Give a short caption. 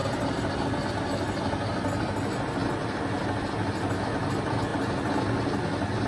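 Metal lathe running steadily, turning a steel bush pin with the cutting tool against the workpiece.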